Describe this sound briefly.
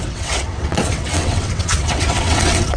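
Reed canes of a hanging reed blind knocking together in three light, sharp clicks while the blind is handled and tied up with rope. A faint low hum runs underneath.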